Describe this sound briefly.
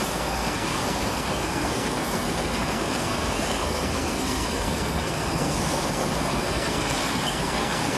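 A railway train passing.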